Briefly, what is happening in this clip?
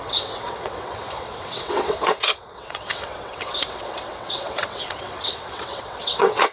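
Scattered clicks and sharp metallic knocks as the parts of a bicycle drum-brake hub are handled and taken apart by hand. Birds chirp throughout in the background.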